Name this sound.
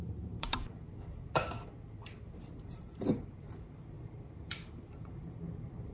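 handling noise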